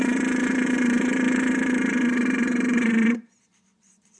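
A man's voiced lip trill, the 'motorboat' brrrr noise, held loud and steady at one pitch, cutting off abruptly about three seconds in, followed by a few faint small clicks.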